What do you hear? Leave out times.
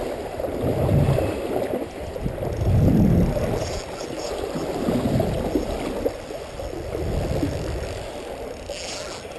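Creek water rushing steadily through a fast current.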